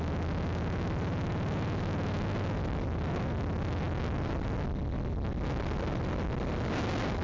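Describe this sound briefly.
Yamaha XVS1300's V-twin engine running steadily on the move.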